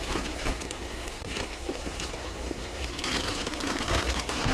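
Clear plastic UMAi dry-aging bag rustling and crinkling as it is handled and turned over the meat, the crinkles getting busier in the second half, with a soft thump near the end.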